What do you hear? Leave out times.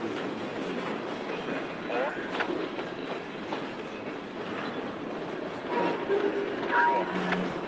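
Freight cars rolling past, wheels clicking over the rail joints with a thin steady wheel squeal.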